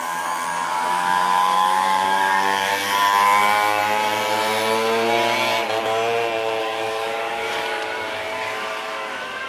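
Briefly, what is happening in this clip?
Several motorcycle engines revving as the bikes ride past one after another, their pitch rising and falling as they accelerate.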